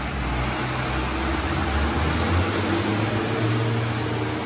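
Diesel engines of a John Deere 4955 and a Fendt 936 tractor working hard under load as the two pull against each other on a strap. A loud, steady engine note whose lowest tone changes about one and a half seconds in.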